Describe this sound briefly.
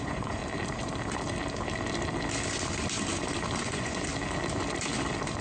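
Vinegar broth of paksiw na isda (fish with onions and garlic) bubbling in a pot on the stove, with small pops from bursting bubbles; the bubbling grows gradually louder as the pot comes up to a fuller boil.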